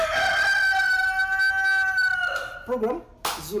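A rooster crowing: one loud, long call of about two and a half seconds that rises slightly at the start and falls away at the end.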